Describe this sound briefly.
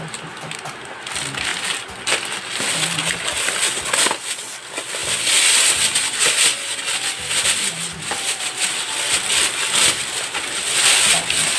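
Plastic bag and food packaging crinkling and rustling as they are handled and unwrapped by hand, with many small irregular crackles.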